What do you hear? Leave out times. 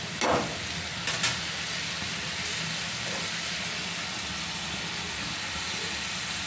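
Curry gravy simmering and sizzling in a metal kadai with a steady hiss.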